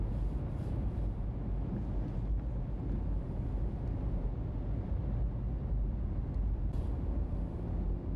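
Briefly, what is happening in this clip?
Steady low rumble of a vehicle's engine and tyres on a slushy, snow-covered road, heard from inside the vehicle.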